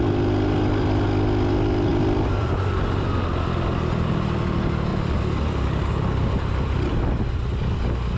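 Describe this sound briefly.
An engine running steadily.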